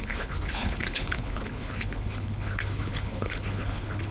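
Pomeranian mother dog licking and nibbling her newborn puppy clean: a run of small wet clicks and smacks from her mouth, with one sharper click about a second in.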